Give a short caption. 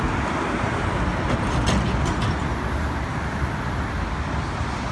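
Steady road traffic noise on a downtown city street.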